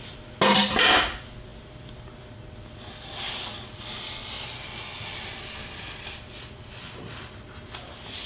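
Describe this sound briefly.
Pen-style craft knife slicing through heavy black paper on a cutting mat.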